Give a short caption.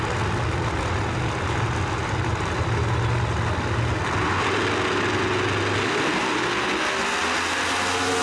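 Two drag-racing cars' engines running loudly at the starting line.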